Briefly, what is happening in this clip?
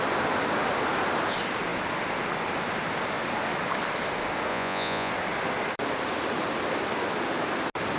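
Steady rush of river water, changing abruptly in level a few times.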